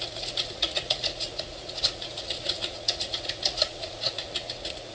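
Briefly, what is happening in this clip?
Computer keyboard typing.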